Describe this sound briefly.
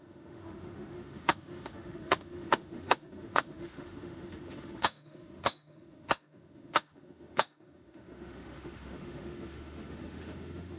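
Hammer blows on a hot railroad spike over a small 20-pound steel anvil, each strike ringing sharply.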